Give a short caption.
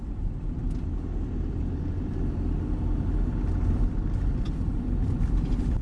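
Engine and road noise of a moving vehicle heard from inside its cab: a steady low rumble, with a few faint knocks.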